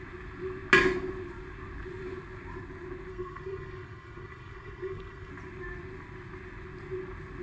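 Tempe braising in a wok of liquid, simmering with a steady low bubbling. A single sharp click about half a second in.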